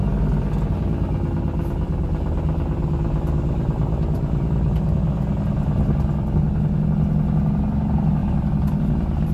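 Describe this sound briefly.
Truck engine running steadily under way, heard from inside the cab on a gravel road.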